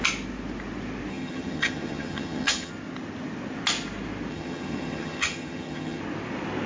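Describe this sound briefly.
Relays on a relay-computer multiplexer board clicking as its select inputs are switched by hand.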